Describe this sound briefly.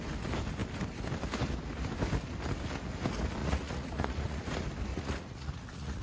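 Storm wind gusting hard against a tent, heard from inside, the fabric walls shaking and flapping continuously, with wind rumbling on the microphone. It is blowing like crazy.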